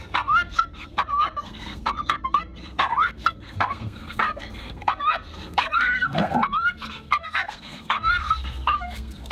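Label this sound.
dog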